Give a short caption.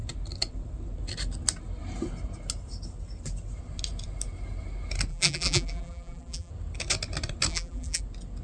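A small hand file scraping short, irregular strokes across the bare metal frame of a slipjoint knife, with scratchy clicks as it cuts grooves to roughen the surface for epoxy. A steady low hum runs underneath.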